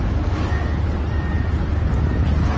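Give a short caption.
Steady low rumble with a hiss over it: road and wind noise of a ride in a moving vehicle.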